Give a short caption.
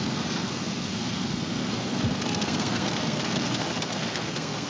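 Pool of molten cast iron in a damp sand mold, hissing and crackling steadily as steam is driven from the moist sand.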